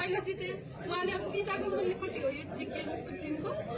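Speech only: women chatting.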